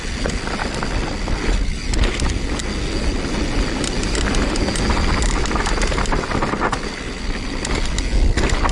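Mountain bike riding down a rough trail: steady tyre noise with many irregular clicks and rattles from the bike, over a low wind rumble on the microphone.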